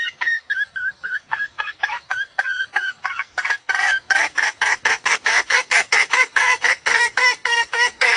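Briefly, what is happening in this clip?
Red junglefowl hen clucking.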